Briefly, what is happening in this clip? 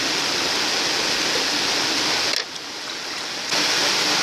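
Steady hiss of vegetables cooking in a stainless-steel pot, with a few sharp knocks of a wooden spatula against the pot during stirring.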